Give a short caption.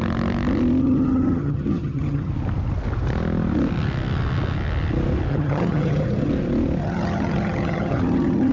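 Motocross dirt bike engine heard from on board, revving up and falling off again and again as the rider works through the gears, over a steady wind rush on the microphone.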